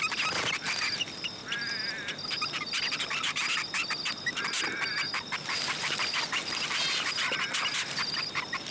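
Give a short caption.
Zebra finches at the nest.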